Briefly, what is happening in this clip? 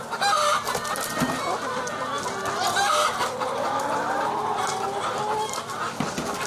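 A large flock of brown laying hens clucking and calling over one another.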